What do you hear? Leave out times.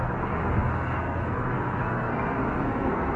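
City street ambience recorded through a tiny spy camera's built-in microphone: steady traffic noise with indistinct voices of passers-by, all sounding muffled and narrow.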